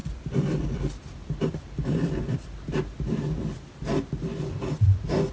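Ballpoint pen drawing on paper, a faint run of short scratching strokes as circles and connecting lines are sketched, with a soft low thump near the end.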